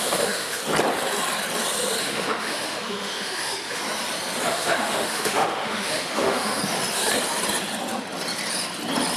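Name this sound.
RC monster truck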